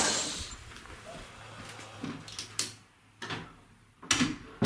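A flat-screen TV crashing down: a loud impact that dies away over about a second, followed by several short knocks and clatters.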